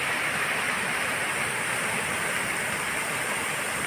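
Muddy river in flood rushing over rocks: a steady, loud rush of water.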